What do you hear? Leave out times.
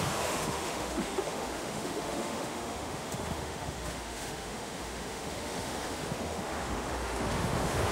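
Loud, steady rush and splash of water close to the microphone, swelling a few times, with wind noise on the microphone.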